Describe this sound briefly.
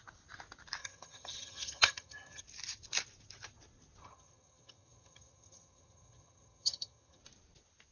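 Glossy slime being mixed and squished by hand.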